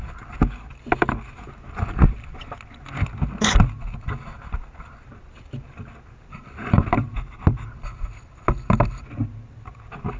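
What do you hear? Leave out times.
River otter tugging at a trail camera at close range, picked up by the camera's own microphone: irregular knocks, bumps and scrapes as its muzzle and body push against the camera housing.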